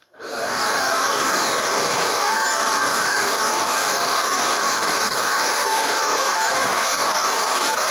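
Handheld hair dryer switched on, blowing steadily with a faint motor whine as it dries a section of hair over a paddle brush. It shuts off shortly before the end.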